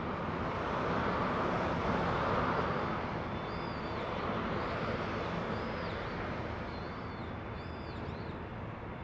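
Cessna Citation V business jet's twin Pratt & Whitney JT15D turbofans running at taxi power, a steady rush with a thin high whine that swells in the first few seconds and then slowly fades. From about four seconds in, a small bird chirps repeatedly over it.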